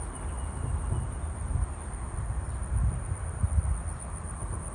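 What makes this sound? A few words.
insect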